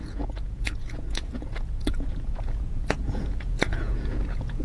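Close-miked chewing of a sweet dried green plum that still has its seed inside, with scattered sharp wet mouth clicks.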